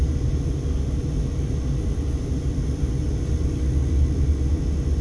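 Steady low rumble of road and engine noise inside a moving Mercedes-Benz car's cabin, with a faint steady hum.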